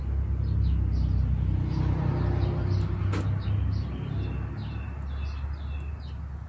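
Low rumble that holds for about four seconds and then fades away, with small birds chirping repeatedly from about three seconds in.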